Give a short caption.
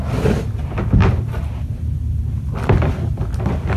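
Cardboard boxes being handled as a folded inner box is put back into the outer box.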